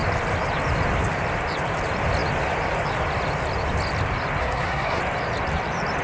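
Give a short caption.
Steady outdoor airfield background noise with low wind rumble on the microphone.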